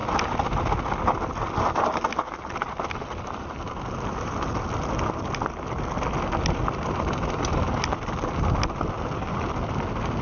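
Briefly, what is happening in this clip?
Santa Cruz Bronson mountain bike descending a dry dirt and rock singletrack: tyres rolling over dirt with many small clicks and rattles from the bike, and wind buffeting the microphone.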